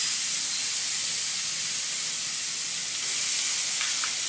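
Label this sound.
grilling food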